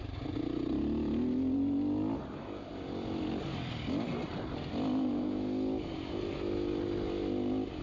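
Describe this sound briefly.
Sherco SEF 450 single-cylinder four-stroke dirt bike ridden hard.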